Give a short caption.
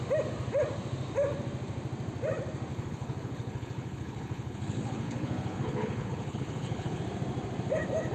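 A pack of stray dogs barking in short repeated volleys, thinning out mid-way.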